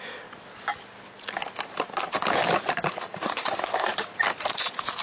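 Hands handling tin can badges and their plastic packaging: rustling with many small clicks. It starts about a second in.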